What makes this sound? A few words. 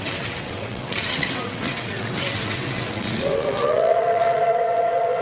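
trolley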